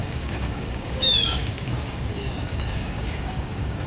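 Blue jay giving one loud, harsh, rasping jeer call about a second in, with a few faint bird chirps near the middle, over a steady background of light rain.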